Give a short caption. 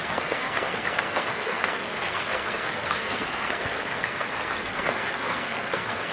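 Steady rain falling on a wet wooden deck: an even hiss of many drops, with single drop taps standing out here and there.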